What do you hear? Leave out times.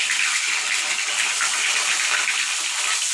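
A fish piece frying in hot oil in an aluminium kadai: a loud, steady sizzle.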